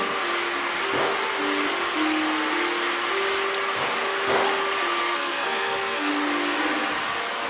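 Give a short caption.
A steady, loud rushing noise with a thin high whine, like a running motor or fan, with a faint simple tune of short held notes going on underneath.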